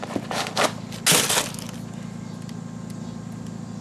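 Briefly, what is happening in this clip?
Tissue paper rustling and crackling as a new pair of soccer cleats is handled and its paper stuffing pulled out, with scattered small knocks and scrapes of the shoes.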